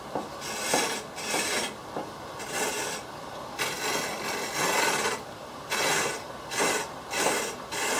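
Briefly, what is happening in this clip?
A chisel cutting a hardwood wrench handle spinning on a foot-powered treadle lathe.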